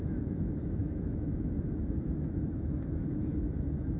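Airliner cabin noise in flight: the steady low rumble of engines and airflow heard inside the cabin by a window over the wing.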